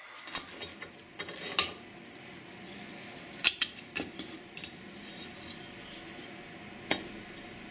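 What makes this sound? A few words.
hammer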